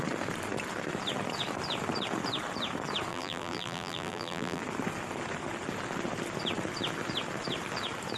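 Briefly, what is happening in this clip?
Heavy rain falling steadily on wet ground, with muddy runoff water flowing along the field's channels.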